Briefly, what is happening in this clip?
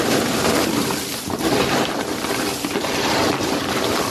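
Popcorn being tossed and stirred by gloved hands in a plastic tub: a continuous dry rustling and crunching, with a few brief pauses.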